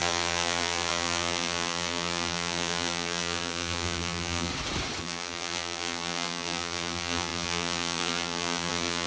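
Hail storm pelting a vehicle's metal roof and the ground outside: a dense, steady rattle of countless small impacts. A single thump near the end, as the door latch is handled.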